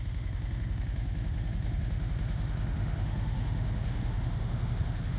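Harley-Davidson V-twin motorcycle engine idling steadily, with an even low beat.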